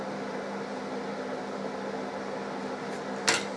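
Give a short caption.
Steady low hum of room machinery.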